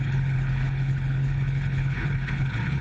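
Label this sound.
race car engine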